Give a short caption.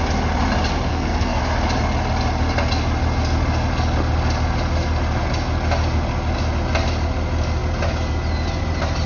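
The six-cylinder diesel engine of a 1976 White 2-105 Field Boss tractor, running steadily at idle.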